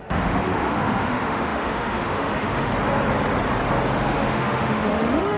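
Street traffic: a steady rush of passing cars that starts suddenly just after the opening, with a rising tone near the end.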